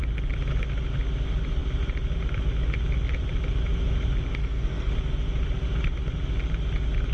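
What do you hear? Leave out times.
Light helicopter in low-level flight, heard from inside the cabin: a loud, steady drone of engine and rotor.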